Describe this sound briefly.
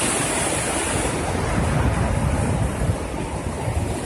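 Ocean surf breaking and washing up a sandy beach, with wind buffeting the microphone.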